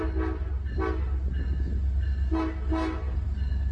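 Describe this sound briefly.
Train horn sounded as a salute.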